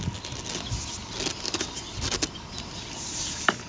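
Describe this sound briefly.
Handling noise from 1-inch Schedule 40 PVC pipe being pushed and twisted into a coupler over dirt: scattered scrapes, rustles and small knocks.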